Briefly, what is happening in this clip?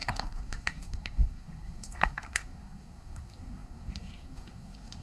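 A paint pen drawing close to the microphone on a clear sheet, making faint scratchy strokes and scattered light taps as lines and dots are added.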